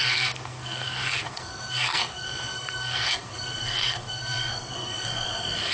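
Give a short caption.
Axial SCX24 micro crawler's small brushed electric motor and speed control giving a faint, high, steady whine that starts and stops in spurts as the throttle is worked. A few sharp knocks of the truck on rock.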